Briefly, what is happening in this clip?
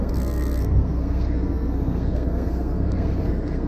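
Steady low rumble of a fishing boat at sea, engine and water noise, with a faint steady tone.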